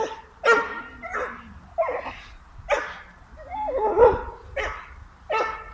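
A dog barking, about eight sharp barks at an uneven pace, with a longer wavering call about four seconds in.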